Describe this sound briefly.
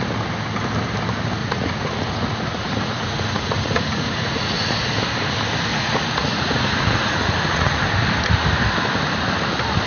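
Heavy rain pouring onto wet pavement, a steady even hiss.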